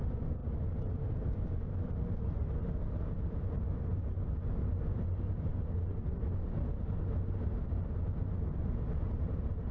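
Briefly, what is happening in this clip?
Steady running noise inside the driver's cab of a Sapsan (Siemens Velaro RUS) high-speed train moving at speed: a low rumble with a faint steady hum.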